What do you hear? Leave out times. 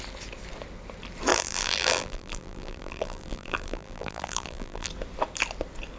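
Close-miked mouth sounds of a person biting and chewing braised pork trotter: a steady run of sticky, wet clicks and smacks, with a handful of louder bites spread through.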